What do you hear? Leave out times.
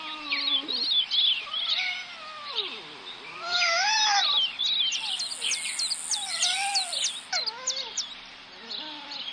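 Birds chirping and calling throughout.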